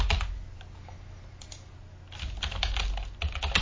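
Typing on a computer keyboard: a quick run of keystrokes, a pause of about two seconds, then another run of keystrokes.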